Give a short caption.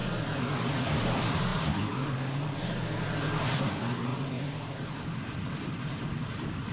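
Zero-turn mower engine running steadily while cutting long grass, with a rushing hiss over the engine note.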